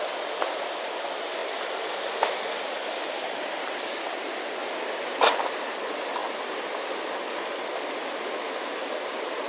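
Steady rush of water pouring over a small weir into a pool, with a few short knocks over it, the sharpest about halfway through.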